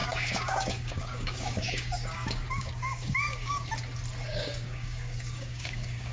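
Rottweiler puppies lapping at a water bowl with small wet clicks, and whimpering in a run of short high squeaks about two and a half to three and a half seconds in.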